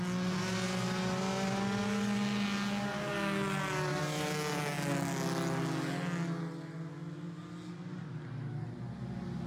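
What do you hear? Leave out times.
Several small compact-car race cars running hard around the track.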